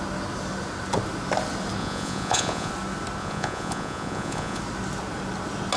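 Scattered light clicks and taps from the plastic cover of a Danfoss refrigeration pressure switch being fitted and pressed by hand, over a low steady hum.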